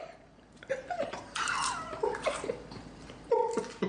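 Men laughing in short, breathy bursts, with a few murmured sounds between them.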